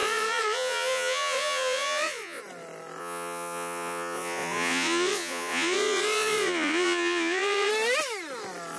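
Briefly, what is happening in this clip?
Hand-held power tool working a paulownia wood slab.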